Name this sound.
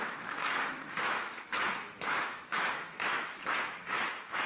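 audience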